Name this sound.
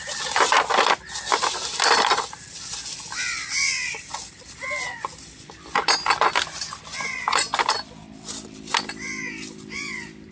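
crow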